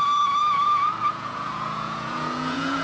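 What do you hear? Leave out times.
Rear tyres of a Ford F-150 Flareside pickup spinning in a brake stand, giving one long, steady, high squeal.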